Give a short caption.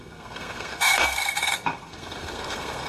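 Elite Direto direct-drive smart trainer whirring as the rider starts to pedal, growing steadily louder as it spins up.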